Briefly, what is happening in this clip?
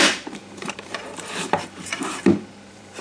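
Plastic housing of a ghd hair straightener being handled and fitted back together.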